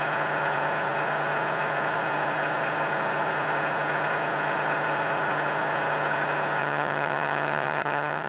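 Kioti compact tractor's diesel engine idling steadily with a low, even hum.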